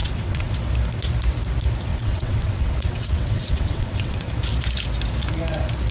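Fingers peeling the wrapper off a watercolour half pan: faint, irregular crinkling and small clicks.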